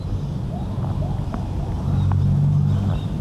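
A motor engine running somewhere off-camera: a steady low hum that grows louder from a little past halfway through.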